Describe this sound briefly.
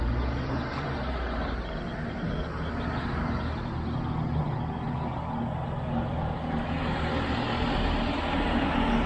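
A motor vehicle running close by on the street.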